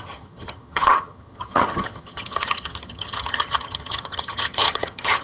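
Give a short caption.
Plastic wrapping on a sealed trading-card box and pack crinkling and tearing as it is opened by hand.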